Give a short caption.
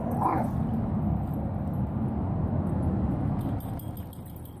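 Several dogs play-fighting.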